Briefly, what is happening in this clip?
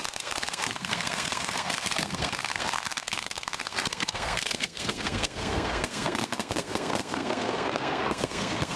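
A batteria alla bolognese, a ground-level barrage of firecrackers, going off in dense, rapid, unbroken succession.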